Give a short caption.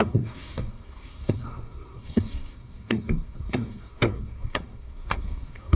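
Hiker's footsteps on the trail.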